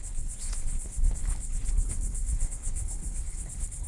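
Steady, high-pitched insect trill pulsing rapidly, over a low rumble.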